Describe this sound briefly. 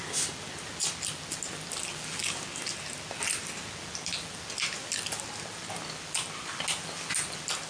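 Close-miked chewing with many small wet mouth clicks and smacks as rice and pork curry are eaten by hand.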